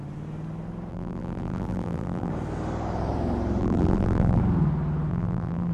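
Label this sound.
car engine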